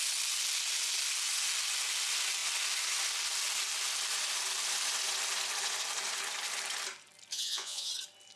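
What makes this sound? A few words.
sizzling pan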